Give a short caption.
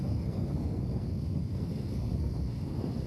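Wind buffeting the microphone in a steady low rumble, over the wash of small sea waves breaking on a sandy beach.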